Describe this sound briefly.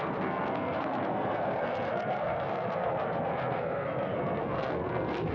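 F-22 Raptor fighter jet flying past, its twin Pratt & Whitney F119 afterburning turbofans a loud, steady rushing noise.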